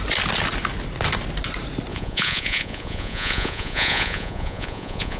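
Sporadic rifle shots, scattered sharp cracks over a low battlefield rumble, the loudest about two and a half seconds in.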